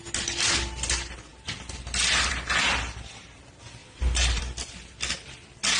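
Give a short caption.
A cat hanging from a door's lever handle and scrabbling against the door: a handful of faint, irregular scrapes and rattles from its claws and the shaking handle.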